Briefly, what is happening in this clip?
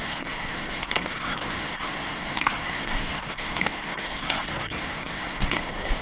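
Computer mouse button clicking, about six sharp single clicks at irregular intervals over a faint background hiss.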